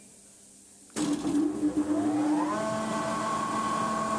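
Airman screw air compressor starting up in star (wye) connection about a second in: a sudden loud burst of machine noise, then a rising whine as the motor and screw spin up, levelling off into a steady running drone.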